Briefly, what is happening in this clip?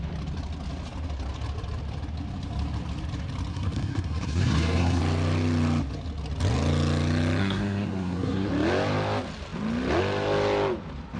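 Formula Offroad hill-climb buggy engines revving hard on a steep dirt climb, held at high revs for a long stretch.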